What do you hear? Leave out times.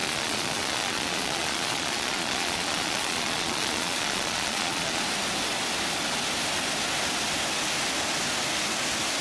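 Waterfall: a loud, steady rush of falling water close by.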